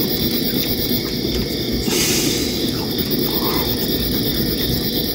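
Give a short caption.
Steady, faint high trilling of night insects such as crickets.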